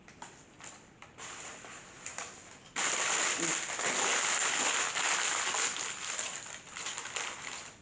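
Paper fast-food wrappers rustling and crinkling as they are handled and unwrapped. Light scattered rustles at first, then loud continuous crinkling from about two and a half seconds in, easing off shortly before the end.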